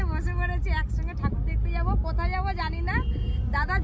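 Voices talking and laughing inside a car, over the steady low rumble of the running car.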